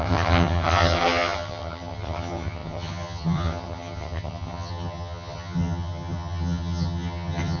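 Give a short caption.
Swimming-pool water sloshing and lapping around a person wading.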